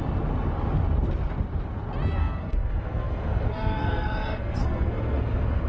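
Steady engine and road rumble heard from inside a moving van's cab. A woman's voice rises briefly about two and a half seconds in, then holds a note for about a second a little later.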